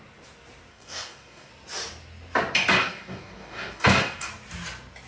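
A series of separate household knocks and clunks, like cupboard doors or drawers being handled: a cluster of them about two and a half to three seconds in and the loudest single knock about four seconds in.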